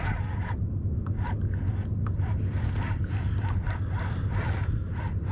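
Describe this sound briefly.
Wind rumbling steadily on the microphone over open water, with scattered light clicks and knocks from handling the fishing rod and kayak.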